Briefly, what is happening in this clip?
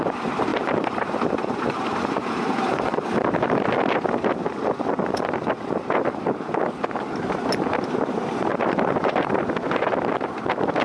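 Miniature railway train running along its track: a continuous clattering rattle of small wheels on the rails, with wind buffeting the microphone.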